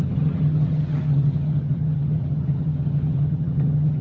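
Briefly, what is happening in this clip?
Steady drone of a boat's engine running under way, with water splashing against the hull now and then.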